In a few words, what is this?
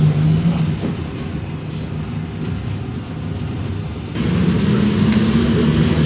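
bus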